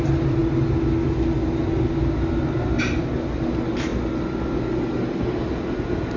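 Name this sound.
background rumble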